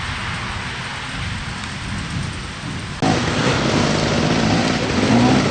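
A steady rushing noise, then, after a sudden jump in loudness about three seconds in, an enduro dirt bike's engine revving, its note rising and falling as the bike climbs over rocks.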